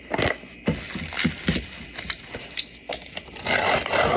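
A few knocks and taps as a cardboard trading-card box is handled, then near the end about a second of a box cutter scraping as it cuts the box open.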